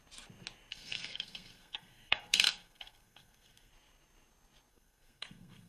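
Liberty Head nickels being turned over by hand on a wooden tabletop: a series of light clicks as the coins tap the wood and each other, with a short scrape as one slides. The loudest clicks come about two and a half seconds in, and one more comes near the end.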